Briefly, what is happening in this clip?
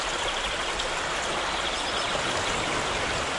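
Shallow stream running over a gravel bed, a steady rushing and trickling, with an uneven low rumble underneath.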